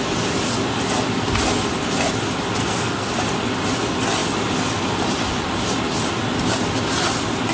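White plastic slotted spatula stirring dry, browning rice with diced onion and garlic in a hot non-stick pan: grains scraping and rattling against the pan in many quick strokes over a steady background noise.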